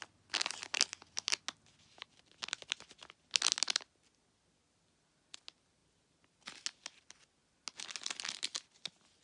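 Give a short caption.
Clear plastic sachets of small squishy toys crinkling as they are handled, in irregular bursts with short quiet gaps.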